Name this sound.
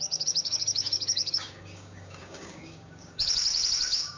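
songbird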